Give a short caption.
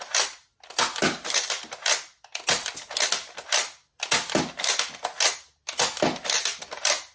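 A Nerf Elite 2.0 Shockwave pump-action dart blaster is pumped and fired over and over, loaded with Elite darts.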